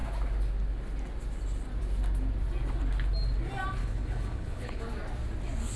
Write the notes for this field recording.
At the post office, Sony PCM D50 + Soundman OKM II